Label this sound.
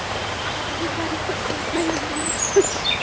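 animal call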